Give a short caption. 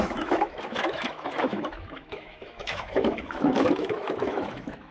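Water splashing and trickling in uneven bursts as someone digs and scoops in shallow water.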